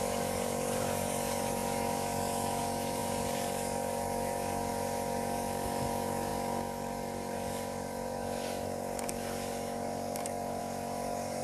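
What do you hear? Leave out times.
A hopper spray gun driven by an air compressor spatters decorative plaster onto a wall.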